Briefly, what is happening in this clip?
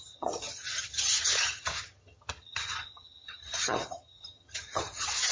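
Pages of a large, thick photo book being turned by hand: stiff paper rustling and sliding in several separate bursts.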